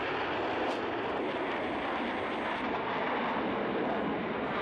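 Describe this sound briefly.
Four F/A-18 Hornet jet fighters passing close overhead in formation, their twin turbofans making a loud, steady jet rumble.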